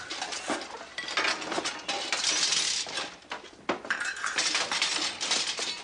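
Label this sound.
metal clatter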